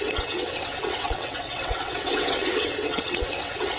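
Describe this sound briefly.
Toilet flushing.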